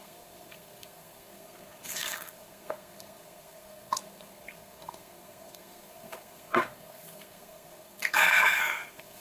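Mouth sounds of someone drinking from a ceramic cup: a soft slurp, a single sharp knock about six and a half seconds in, then a louder slurp lasting about a second near the end.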